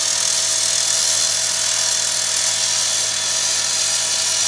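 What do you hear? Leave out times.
Gas-powered rotary saw cutting through the steel side of a garbage truck's compactor body: a steady, high-pitched grinding of the blade on sheet metal over the engine's steady drone.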